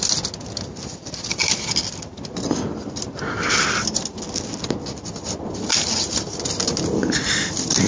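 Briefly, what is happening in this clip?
Rustling of leafy citrus branches with scattered sharp clicks.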